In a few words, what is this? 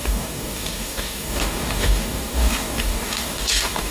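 card pack wrapper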